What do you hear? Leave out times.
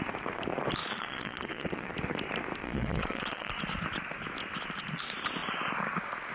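Steady rain falling, with many small drops hitting a stretched rain poncho and wet leaf litter.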